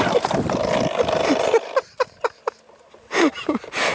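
A man grunting and breathing hard with strain, close to the microphone, over a rush of wind noise that cuts off about one and a half seconds in. After that come short, sharp grunts, one falling in pitch near the end.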